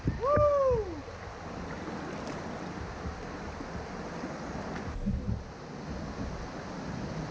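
Kayak paddling over steady moving-water hiss, with a couple of sharp paddle knocks near the start and a few low thumps a little past halfway. About half a second in, a short tone falling in pitch is the loudest sound.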